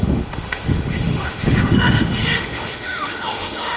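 Distant shouts and calls of field hockey players across the pitch, too far off to make out, with the clearest call about two and a half seconds in. A low rumble runs under them, loudest about two seconds in.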